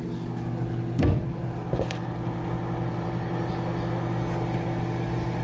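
Steady low hum of a kitchen appliance running, with a sharp knock about a second in and a lighter click a moment later.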